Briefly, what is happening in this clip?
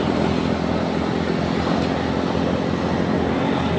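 Motorcycle engine running steadily under way, with a continuous hum over road noise.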